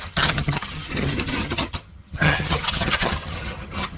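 A person's breathing: two long breaths, the second starting about two seconds in, with scattered scuffs and clicks and a low rumble of movement on the microphone.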